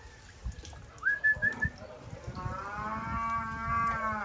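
A cow mooing: one long call of about two seconds in the second half. About a second in come a few short, high chirps.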